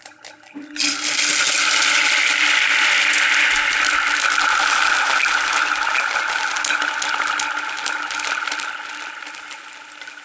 daily life sounds: sizzling
cook, eggs